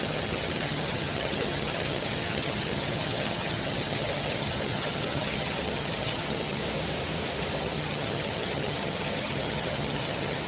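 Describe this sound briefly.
Heavy rain pouring down steadily in strong wind.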